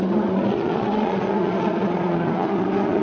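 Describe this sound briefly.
Several rallycross Supercars racing, their turbocharged engines held at high revs, with the pitch stepping down and back up a few times at gear changes.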